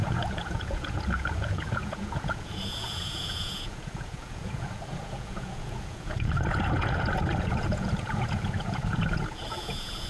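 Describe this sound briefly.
Scuba diver breathing through a regulator underwater.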